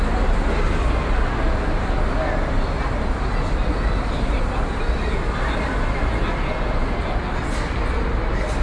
Wujiaochang, Yangpu District - The crowd
Sitting square edge, Traffic Sound, Binaural recording, Zoom H6+ Soundman OKM II